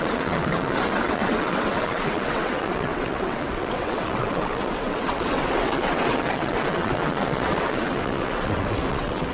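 Sea waves washing onto the beach: a steady rushing hiss with no break.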